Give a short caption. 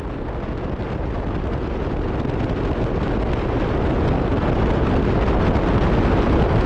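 Wind buffeting the microphone over the steady rushing noise of a vehicle on the move.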